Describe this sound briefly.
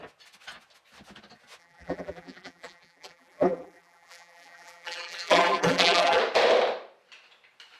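Workshop handling noise, sped up: steel F clamps being unscrewed and lifted off a glued wooden frame, with a string of quick knocks, clicks and clatters.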